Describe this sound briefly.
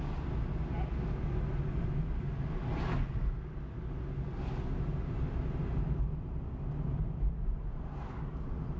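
Steady engine and road rumble inside a moving car's cabin.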